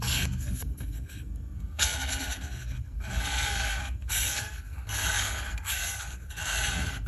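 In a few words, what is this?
marker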